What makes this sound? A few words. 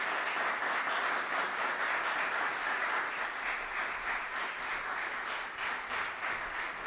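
applause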